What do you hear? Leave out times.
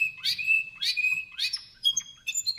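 Small songbirds singing continuously: a dense, rapid stream of short chirps, twitters and trills.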